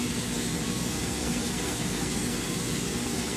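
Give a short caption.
Steady low hum under an even hiss, unchanging throughout: a saltwater aquarium's pumps and water circulation running.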